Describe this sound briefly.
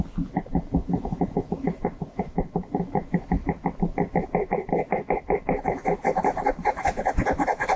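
Ballpoint pen scratching across paper while sketching and hatching a drawing.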